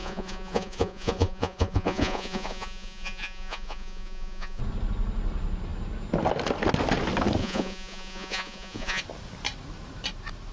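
Car tyre rolling over a row of full aluminium soda cans, crushing them with a run of sharp cracks and crunches as the metal buckles and splits. The loudest crunching comes in the middle.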